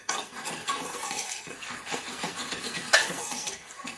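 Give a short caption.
A spatula stirring sugar and water in a small stainless steel saucepan: steady scraping against the pan's bottom, with a few sharper clicks against the metal. This is the sugar being mixed into the water, cold, before the heat goes on for caramel.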